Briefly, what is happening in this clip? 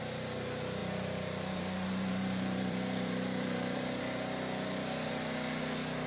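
Scooter engine of a homemade trike running steadily at idle.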